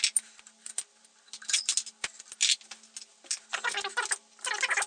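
Steel clamping parts and tools clinking and rattling as a milling setup on a rotary table is taken apart. The sound is a string of sharp metal clicks, with short jangling clusters around four seconds in and again near the end.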